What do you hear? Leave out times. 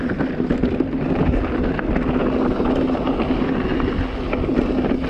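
Mountain bike riding over a loose, rocky dirt trail: continuous rattling of the bike and crunch of the tyres on gravel and stones, with wind on the microphone. A steady low hum runs underneath.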